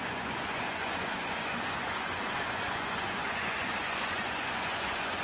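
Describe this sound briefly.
Steady rushing of running water.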